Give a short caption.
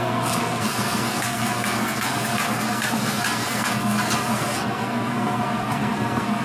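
Knife cutting through sundae (Korean blood sausage) and knocking on the cutting board.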